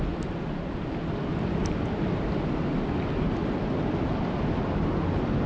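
Steady rain falling on a lake, an even hiss with a few sharper drop ticks here and there.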